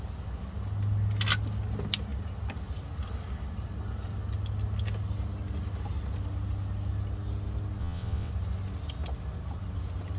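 Electrical tape being unrolled and wrapped around a live battery cable's ring terminal, with scattered clicks and crackles of the tape and metal lug, the loudest about one and one and a half seconds in. A steady low hum runs underneath.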